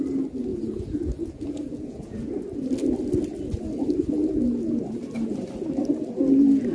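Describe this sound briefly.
A flock of fancy domestic pigeons cooing: many low coos overlapping without a break, with scattered light clicks among them.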